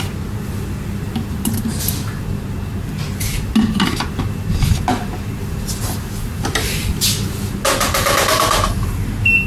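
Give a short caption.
Ashoo SH826D silencer blender: clicks and knocks as the jar is handled and set in place, a few short beeps from the touch panel.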